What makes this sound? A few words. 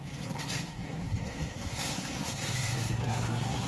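engine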